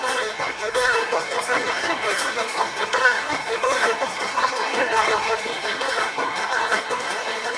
aleja Jerzego Fedorowicza, Białystok, Poland - Potańcówka nad Białą pt 1
27 August 2018, 17:41